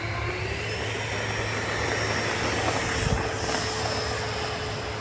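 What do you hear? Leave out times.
Electric ducted fan of a Freewing 90mm F-16 model jet spooling up for the takeoff run.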